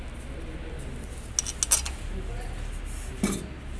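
A few short, light metallic clicks and taps as the parts of a truck's air compressor head are handled: three close together about halfway through and one more near the end, over a steady low hum.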